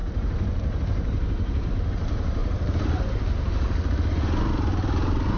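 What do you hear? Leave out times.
Hero Xpulse 200 single-cylinder motorcycle engine running while the bike is ridden, with wind rumble on the rider's microphone.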